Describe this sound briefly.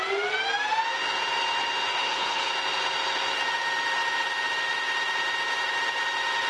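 Metal lathe starting up.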